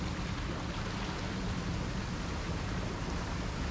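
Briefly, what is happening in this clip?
Small waterfall and its stream rushing into a pool, heard close up as a loud, steady wash of water noise.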